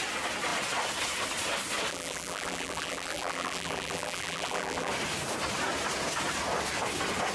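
Pressure washer jet spraying against a dump truck's steel chassis and toolbox: a steady hiss of high-pressure water with an uneven, spattering texture as the jet moves over the metal.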